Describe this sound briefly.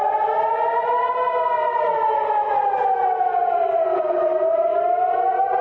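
Civil-defence air-raid siren wailing.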